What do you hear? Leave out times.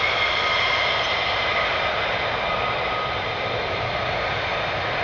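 F-15 fighter jets taxiing on their twin jet engines at low power.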